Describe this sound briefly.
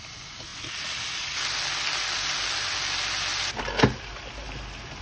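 Spicy marinated duck and onions sizzling as they stir-fry in hot oil in a nonstick frying pan.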